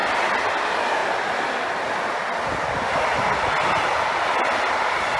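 A train passing close by: a loud, steady rush of wheels on rail with a few sharp clicks from the wheels over the track.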